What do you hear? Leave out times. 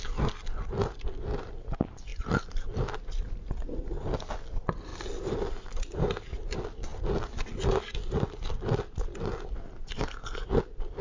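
A person chewing mouthfuls of crushed ice close to a clip-on microphone.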